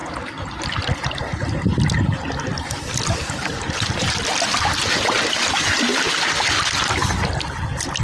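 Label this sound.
water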